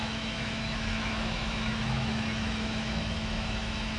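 Steady background hum and hiss with a constant low tone underneath, unchanging throughout, with no clicks or other events.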